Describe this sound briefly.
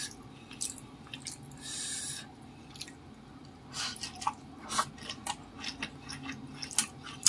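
Close-miked eating by hand: wet chewing and mouth clicks, many short sharp clicks in irregular succession.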